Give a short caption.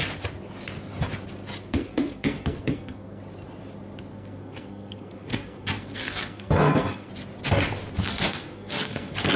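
A knife cutting into a ripe watermelon and hands squashing and digging into its flesh.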